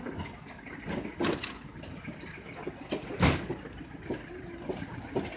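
A jeep's engine running as it crawls down a rocky, muddy track, with irregular knocks and crunches of stones; the loudest knock comes about three seconds in.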